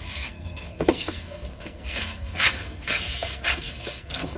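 Soldering work on a CRT TV's circuit board: a string of short rubbing and hissing noises, with a sharp click about a second in, over a low steady hum.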